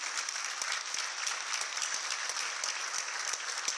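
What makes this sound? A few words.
applause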